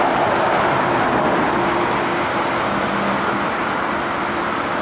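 Boeing 787-8's General Electric GEnx turbofan engines running at taxi power as the airliner rolls past and turns away: a steady jet rush with a faint hum, slowly growing quieter.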